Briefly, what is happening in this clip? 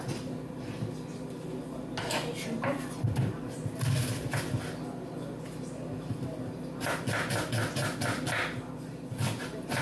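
Kitchen knife chopping green onion and tomato on a wooden cutting board: scattered knocks.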